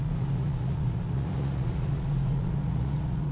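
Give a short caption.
A boat's outboard motor running steadily under wind noise on the microphone and the rush of water.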